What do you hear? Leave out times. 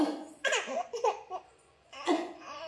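Baby laughing in several separate bursts.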